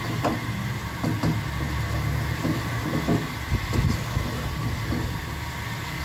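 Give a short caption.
Wooden spoon stirring meat and masala frying in a pot on a high flame: scattered scrapes and knocks of the spoon against the pot.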